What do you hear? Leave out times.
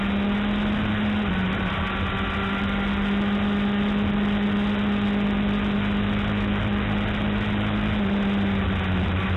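A racing vehicle's engine, heard loud from an onboard camera at speed, running at a steady high pitch with small shifts up and down.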